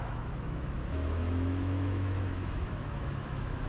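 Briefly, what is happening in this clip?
Scooter running on the road: a steady low engine note under a rush of wind and road noise.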